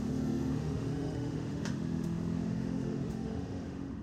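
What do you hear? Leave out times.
Roadside traffic.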